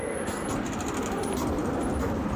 Sound effects > Vehicles
final bus 33
Bus Sound captured on iphone 15 Pro.
finland, bus, hervanta